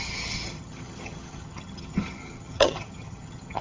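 A person chewing fast food close to the microphone, with a few sharp wet mouth clicks. A brief rustle at the start.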